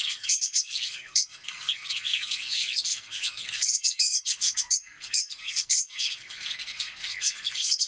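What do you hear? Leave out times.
A flock of small birds chirping and chattering continuously, many calls overlapping.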